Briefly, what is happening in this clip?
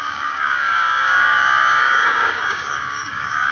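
Honey being sucked out of stingless bee (Trigona) honey pots through a clear plastic tube.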